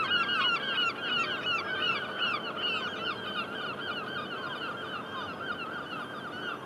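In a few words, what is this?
bird flock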